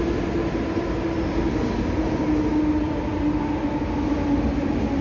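Mumbai local electric multiple unit (EMU) train running slowly along a platform, a steady rumble under a whine that slides slowly down in pitch as the train slows.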